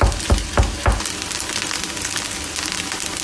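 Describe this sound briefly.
Egg and Spam fried rice frying in a nonstick pan, stirred with a wooden spatula.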